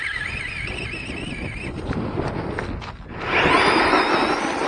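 Electric RC truck running, its motor whining at a pitch that wavers up and down, over a low rumble. About three and a half seconds in, a loud rushing noise lasts about a second and a half.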